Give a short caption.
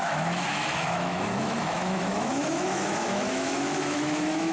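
Cars drifting, a BMW E30 among them: engines revving up and down over and over, with tyres squealing and skidding on the asphalt.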